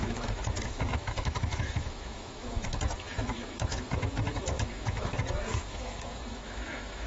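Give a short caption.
Computer keyboard being typed on: runs of quick key clicks with short pauses between them.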